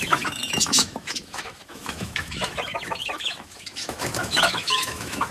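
Chickens clucking and calling in a wire-mesh coop as its door is opened, with scuffling and knocks among the calls.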